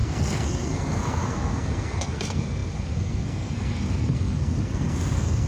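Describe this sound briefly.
Cabin noise of a Daihatsu Ayla, whose small three-cylinder engine is heard with road rumble as a steady low drone while the car drives slowly in traffic. Motorcycles and other traffic can be heard close around it, along with a few light clicks.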